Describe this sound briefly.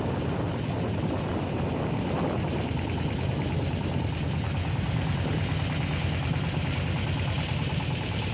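Engine of a wooden river motorboat running steadily under way, with an even rapid chug, over a constant hiss of water and wind.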